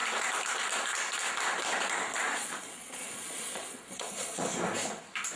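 A small group of people applauding, the clapping thinning out and dying away about halfway through.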